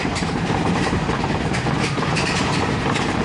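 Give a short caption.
Space Mountain roller coaster cars rattling steadily along the track.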